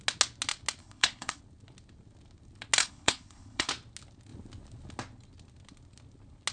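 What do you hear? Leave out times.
Birch logs burning in a fireplace, crackling with irregular sharp pops and snaps, some single and some in quick clusters, over a steady low rumble.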